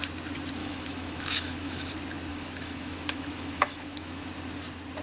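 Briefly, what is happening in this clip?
Light clicks and taps of small pieces being handled: a tiny plate, miniature bread and wooden chopsticks set down on a little wooden cutting board.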